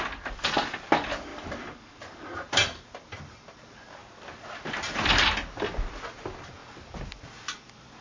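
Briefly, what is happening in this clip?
Scattered knocks and clicks with short bursts of rustling.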